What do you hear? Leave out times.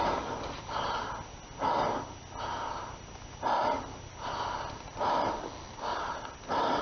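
A person breathing hard, out of breath.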